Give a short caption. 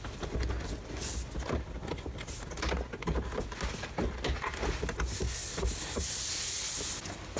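Hands fitting an LED TV's diffuser sheet and plastic panel frame: irregular clicks, taps and knocks of plastic and metal parts.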